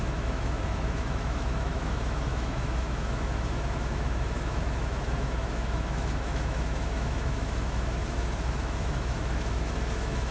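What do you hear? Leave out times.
Helicopter cabin noise in flight, heard from inside the cockpit: a loud, steady, deep drone from the rotor and engine with a hiss over it.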